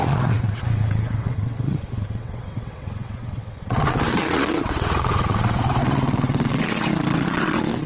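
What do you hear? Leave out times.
Dirt bike engine revving and easing off as it is ridden over a dirt track, the pitch rising and falling with the throttle.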